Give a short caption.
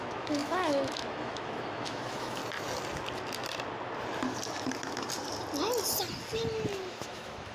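A steady background hiss with a faint low hum, broken by a few short high vocal sounds from a child, one of them a quick rising squeal.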